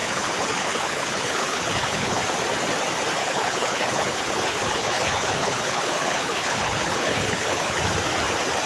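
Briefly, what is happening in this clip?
Steady rushing of a tall waterfall pouring into a rocky pool, an even roar of falling water. A few brief low thumps come through it.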